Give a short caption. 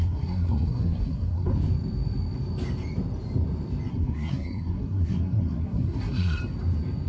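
Tram running along street track, heard from inside the car: a steady low rumble of wheels on the rails.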